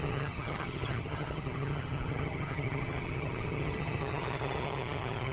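KTM motorcycle engine running steadily while riding, with an even, rapid pulse.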